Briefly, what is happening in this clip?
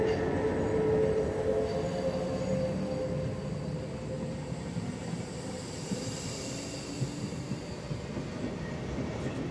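SBB Re 460 electric locomotive hauling a passenger train away from the station.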